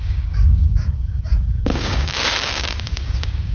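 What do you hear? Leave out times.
A 500-gram, eight-shot fireworks cake with 2-inch tubes firing its ring-effect shells.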